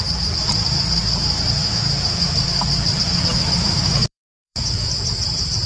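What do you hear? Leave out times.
Steady, high-pitched chorus of forest insects with a fast shimmering pulse, over a low rumble.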